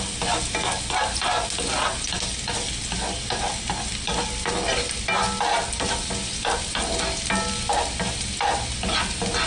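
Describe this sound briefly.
Chopped garlic sizzling in olive oil in a nonstick frying pan while a wooden spoon stirs it, with many short clicks and scrapes of the spoon against the pan. The garlic is being sautéed toward golden brown.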